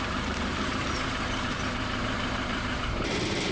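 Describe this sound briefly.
Tipper lorry's diesel engine running as the lorry reverses slowly.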